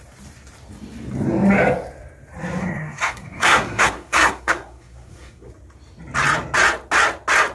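A ewe being hand-milked into a plastic bucket: short squirts of milk hiss into the bucket in a quick rhythm, about two to three a second. A sheep bleats about a second in.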